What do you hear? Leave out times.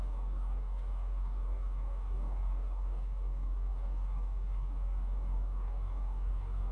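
Detroit DD15 diesel of a 2016 Freightliner Cascadia heard from inside the cab as a steady deep drone at low revs while the truck creeps along.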